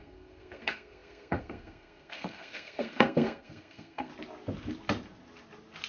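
Plastic wrapping rustling and crinkling around a bagged subwoofer as it is handled, tipped and stood upright on a table. Several knocks and bumps go with it, the loudest about the middle.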